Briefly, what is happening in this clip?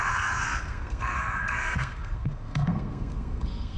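A crow cawing.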